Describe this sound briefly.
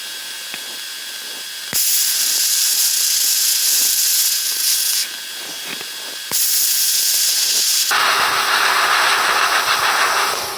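TIG welding arc hissing steadily as filler rod is fed into a steel sheet-metal patch.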